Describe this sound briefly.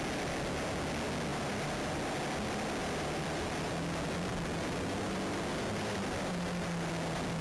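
Onboard sound of a vehicle driving a gravel mountain track. Its engine hum shifts up and down in pitch with the throttle, buried under loud, steady wind and road noise on the microphone.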